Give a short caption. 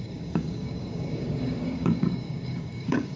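Solid ebony wood blanks knocking as they are handled and set down on a concrete floor: three sharp knocks.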